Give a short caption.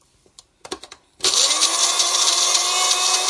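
Small press-down electric grinder blending peanuts with milk: a few clicks as the jar is seated.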